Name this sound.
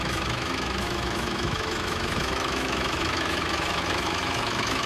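truck engine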